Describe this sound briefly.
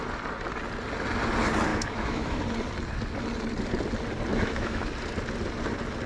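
Mountain bike rolling fast downhill on rocky dirt singletrack.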